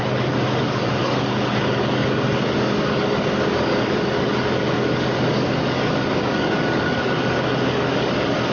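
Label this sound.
truck engine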